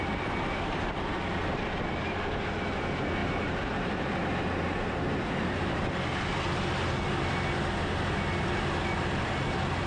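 1949 Willys CJ-3A's L134 four-cylinder flathead engine running as the Jeep is driven hard, with steady road noise and no let-up.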